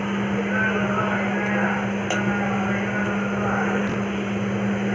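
Steady low hum with one sharp tap on the frying pan about one and a half seconds in, as the slotted spoon and eggs are brought to the pan.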